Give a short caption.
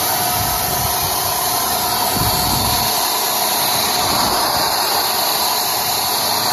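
Yattich HVLP paint sprayer running while spraying latex paint: a steady turbine-motor whine over a loud hiss of air and atomised paint.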